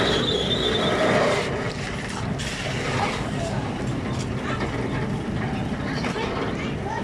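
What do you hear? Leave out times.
Electric sugar cane juice press running, its steel rollers crushing a cane stalk fed through it.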